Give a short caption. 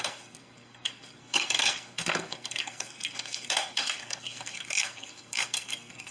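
A whole plastic-wrapped turkey being handled on a countertop while its yellow mesh net bag is pulled off.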